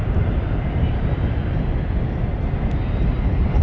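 Learjet 45 taxiing on its twin Honeywell TFE731 turbofans at low power: a steady rumble with a faint high whine that rises slightly near the end.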